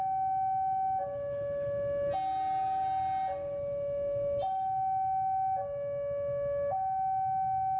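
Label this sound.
crossing alarm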